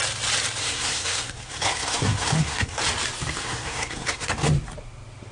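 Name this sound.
computer keyboard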